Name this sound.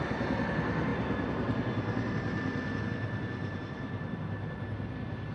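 siren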